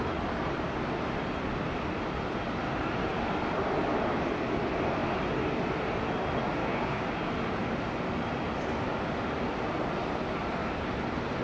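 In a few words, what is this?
jet engine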